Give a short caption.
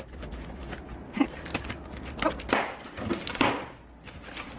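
A taped cardboard shipping box being handled and opened: irregular scraping, rustling and knocking of cardboard.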